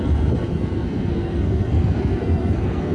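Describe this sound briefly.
JR East electric commuter train moving past the platform: wheels clatter over the rail joints under a motor whine that rises slowly in pitch.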